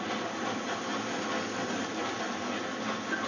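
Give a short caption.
Recording of a real steam train running: a steady rushing noise with the clatter of wheels on rail.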